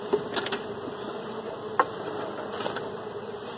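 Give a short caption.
Honey bees buzzing steadily around an open hive. A few sharp clicks and knocks stand out over the hum as a wooden hive box is handled and set in place.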